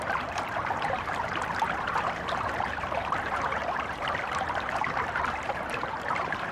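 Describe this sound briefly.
Steady trickling, rushing noise like running water, thick with fine crackles.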